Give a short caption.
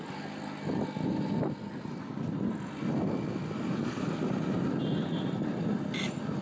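Moped engine running steadily while riding along, with wind noise over the microphone.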